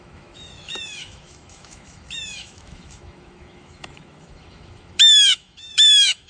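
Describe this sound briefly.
Wild birds calling.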